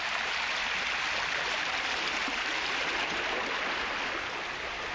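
Fast shallow river water rushing and churning over stones in a canoe pass, heard from a canoe riding down it: a steady rush of white water.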